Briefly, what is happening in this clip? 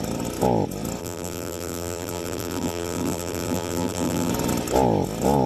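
Stihl handheld leaf blower's two-stroke engine running during a carburetor low-speed adjustment.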